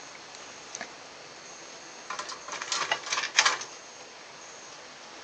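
Small handling noises of wires being worked at the plastic switch housing of an opened cordless drill while desoldering: a faint click about half a second in, then a second and a half of small clicks and rustles about two seconds in.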